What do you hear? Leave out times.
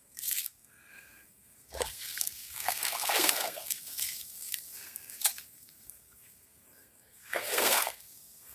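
Shallow water splashing and sloshing in a series of separate swishes as a long stick is pushed and dragged through it.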